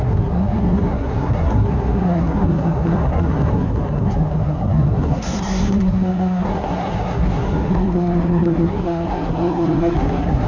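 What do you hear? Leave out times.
Supercar engine running under way, its note shifting up and down several times.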